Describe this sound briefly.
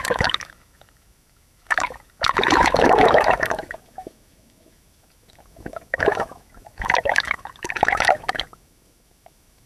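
Water sloshing and gurgling underwater in irregular bursts.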